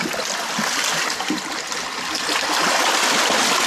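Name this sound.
sea waves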